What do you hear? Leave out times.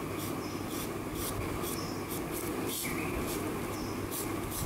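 Oil pastel rubbed across drawing paper in short, repeated strokes: a faint, quick scratching.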